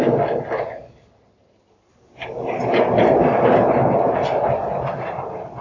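Large vertically sliding chalkboard panels rumbling along their tracks as they are pushed: one movement ending about a second in, then after a short pause a longer run that slowly fades out near the end.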